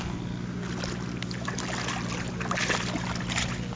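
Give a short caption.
Water sloshing and splashing in shallow water as a cast net is hauled in and gathered by hand.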